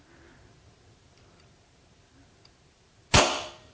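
EDgun Leshiy PCP air pistol firing once when the trigger gauge trips its trigger: a single sharp crack with a short tail about three and a half seconds in. Two light clicks come at the start.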